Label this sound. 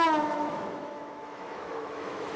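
passing train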